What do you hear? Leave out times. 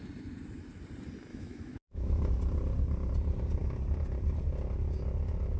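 Twin radial engines of a 1952 Beech 18 running steadily as it taxis, heard from outside.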